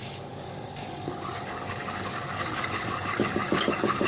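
Spoon stirring matcha powder into a cream and egg-yolk custard mixture, scraping against the bowl. It grows louder and turns to quick scraping strokes, several a second, from about three seconds in.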